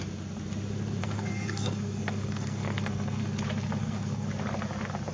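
A steady low motor hum, with scattered light clicks and crackles on top.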